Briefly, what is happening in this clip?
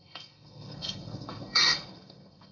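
A metal spoon clanking against a large metal cooking pot while scooping cooked rice.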